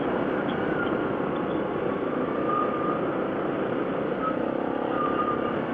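Yamaha 700 ATV's single-cylinder engine running steadily at trail-riding speed, with tyre noise on the dirt and wind on the handlebar-mounted microphone.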